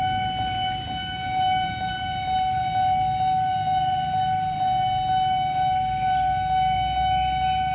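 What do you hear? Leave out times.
Railway level-crossing warning alarm sounding one steady high tone without a break, over the low rumble of road traffic.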